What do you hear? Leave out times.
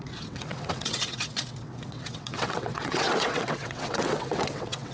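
Metal hand tools clinking and scraping on bolts as the bolts of a scooter's variator (CVT) cover are loosened.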